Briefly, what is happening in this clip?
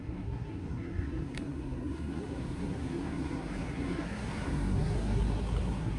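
Crows cawing now and then.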